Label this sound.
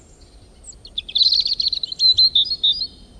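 bird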